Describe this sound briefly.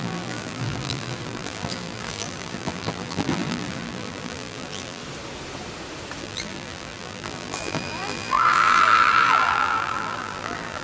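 Fencing-hall background of scattered voices and sharp clicks.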